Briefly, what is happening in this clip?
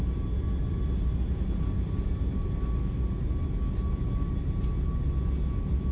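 Steady cabin noise of a Boeing 737 MAX 9 on the ground with its CFM LEAP-1B engines at idle: a deep, even rumble with a steady high whine over it, and a couple of faint clicks.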